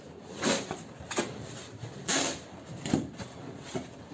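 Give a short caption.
A large latex balloon rubbed and squeezed by hands in loud irregular strokes.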